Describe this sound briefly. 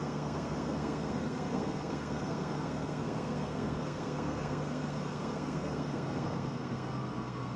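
Motor vehicle engine running steadily at road speed over wind and road noise.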